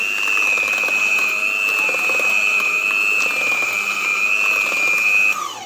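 Electric hand mixer beating cake batter in a bowl, its motor giving a steady high whine. Near the end it is switched off and the whine slides down and dies away.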